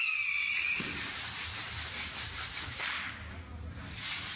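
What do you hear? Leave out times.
Fireworks of a torito (a pyrotechnic bull frame) going off.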